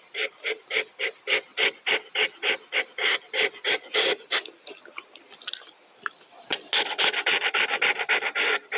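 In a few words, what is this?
dog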